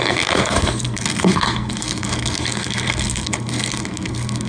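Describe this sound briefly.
Thin plastic packaging of sliced deli meat crinkling and rustling as it is handled and opened.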